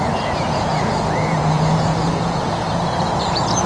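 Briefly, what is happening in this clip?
Dunnock singing.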